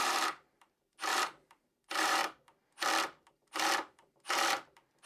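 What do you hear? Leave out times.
Milwaukee M18 Fuel Surge hydraulic impact driver driving a screw into wood.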